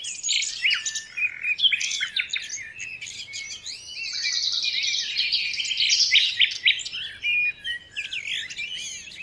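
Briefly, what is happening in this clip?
Many birds chirping and twittering at once: a dense, unbroken run of high, overlapping calls and quick trills.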